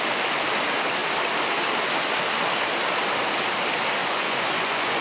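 Steady rushing of flowing river water, an even hiss with no change in level.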